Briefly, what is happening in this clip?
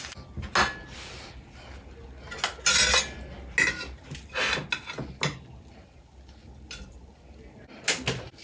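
Oven-roasted chicken sizzling in a hot glass baking dish.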